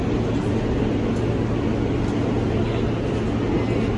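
R160 subway car running, heard from inside the car as it pulls into a station: a steady rumble of wheels and motors with a constant low hum.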